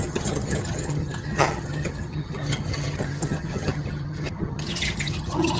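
Wire whisk stirring flour into a wet batter in a glass bowl: faint wet stirring with small ticks.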